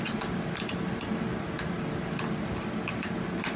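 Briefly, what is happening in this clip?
Light, irregular clicks and taps of craft supplies being handled, about twenty in all.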